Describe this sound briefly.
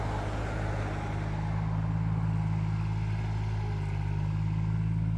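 Komatsu PC05 mini excavator's small diesel engine running steadily, its note shifting under load a few times as the boom and bucket are worked.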